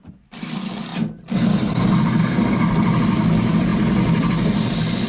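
Electric power tool cutting a hole: it starts about half a second in, falters briefly, then runs steadily under load.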